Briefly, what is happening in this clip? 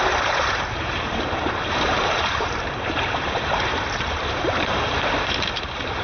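Small lake waves washing onto a stony beach in swells, with wind rumbling on the microphone and a few sharp clicks.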